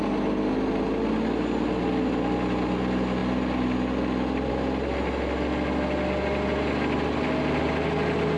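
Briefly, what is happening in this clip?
Diesel engine of a Mack truck hauling a lowboy trailer, running steadily.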